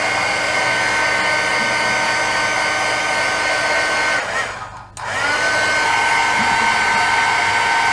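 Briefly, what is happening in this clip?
Craft heat tool blowing steadily with a high fan whine, drying a coat of Mod Podge on paper.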